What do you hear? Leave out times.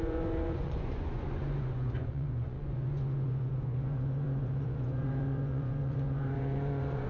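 Mazda Miata race car's four-cylinder engine heard from inside the stripped cabin, accelerating hard with its pitch climbing.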